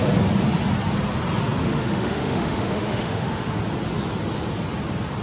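Steady low rumble of background noise, with faint high chirps repeating every second or so.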